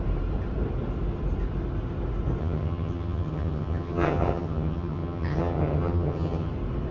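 BTS Skytrain train running, heard from on board: a steady rumble with a brief louder burst about four seconds in.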